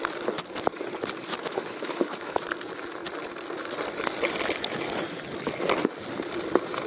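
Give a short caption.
Mountain bike rolling down a gravel creek bed.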